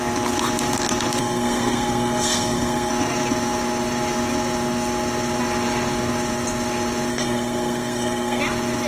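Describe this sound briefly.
Steady electrical mains hum on the recording.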